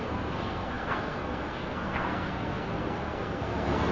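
Engines of a passing motor boat running at low speed, with a steady low hum and the rush of its wake; the noise grows louder near the end.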